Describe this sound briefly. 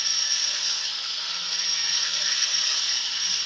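Angle grinder running with a tungsten electrode held against its abrasive disc, grinding a point on the electrode for TIG welding: a steady hiss over the motor's hum.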